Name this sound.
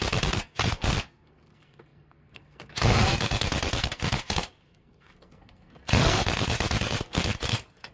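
impact wrench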